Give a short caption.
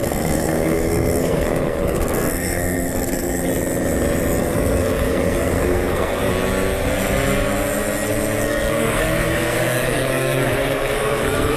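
Yamaha RX-King's two-stroke single-cylinder engine under way, heard from the saddle: its pitch climbs steadily and drops back at each gear change, a few times, over steady wind noise.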